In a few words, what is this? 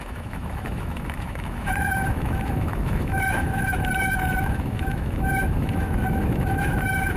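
bicycle ride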